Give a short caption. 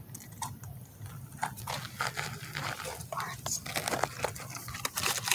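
Irregular crunching footsteps on a gravel and dirt path through dry grass.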